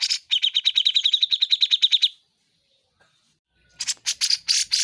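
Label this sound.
bulbul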